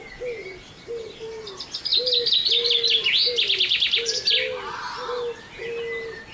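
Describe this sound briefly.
Birds singing and calling.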